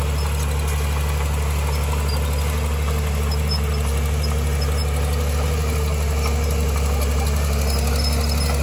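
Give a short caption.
Heavy diesel engine of an earth-moving machine running steadily: a deep, loud drone whose pitch rises and falls slightly now and then.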